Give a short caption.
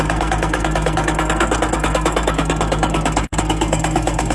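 Mini excavator's diesel engine running under load, heard from the operator's seat as a loud, fast, even chugging. For stretches it drops to a quieter, steadier hum.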